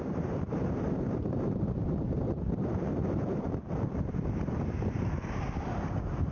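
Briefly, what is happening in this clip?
Wind buffeting the microphone: a loud, steady rumble that never lets up.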